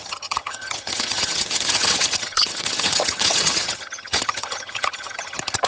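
Paper rustling as discbound notebook sheets are handled, with many small clicks and clinks from metal binding discs. A short high squeak about two seconds in.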